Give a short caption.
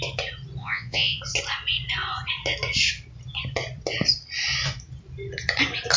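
A girl whispering in short phrases broken by brief pauses, with a faint steady low hum underneath.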